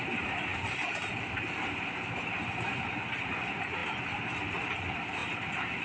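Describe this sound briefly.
Diesel-powered mobile corn sheller running under load as whole, unhusked cobs are fed in: a steady, dense mechanical din of engine and threshing drum.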